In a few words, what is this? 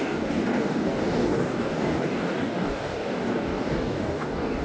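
ocean waves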